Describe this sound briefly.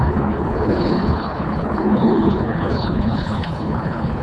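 Small songbirds chirping and singing in short high phrases scattered throughout, over a steady low background rumble.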